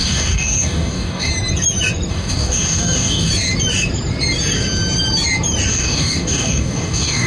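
Low steady rumble of a car rolling slowly, with high squeaky chirps and squeals repeating about once a second over it, and a single click about one and a half seconds in.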